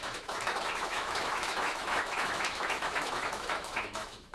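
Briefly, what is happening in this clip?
Audience applauding.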